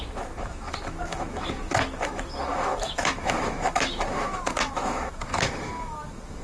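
Scissors cutting thin cardboard: five sharp snips a little under a second apart, with faint rustling of the card between them.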